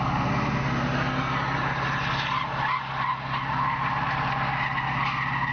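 Car doing a burnout: the spinning tyres squeal against the pavement over an engine held steady at high revs. The tyre noise dips briefly about two and a half seconds in, and the engine gets louder near the end.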